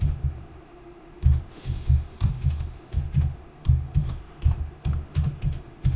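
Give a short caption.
Typing on a computer keyboard.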